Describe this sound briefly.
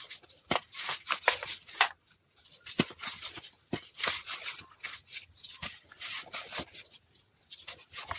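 Hands crushing and crumbling pressed baking-soda blocks into loose powder.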